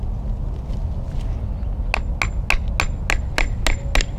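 Small hatchet chopping at the bark at the base of a tree trunk: a quick, even run of sharp strikes, about three a second, starting about one and a half seconds in.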